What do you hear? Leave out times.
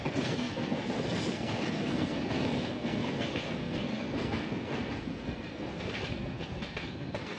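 Rajdhani Express passenger coach running on the rails, heard from the coach's open side.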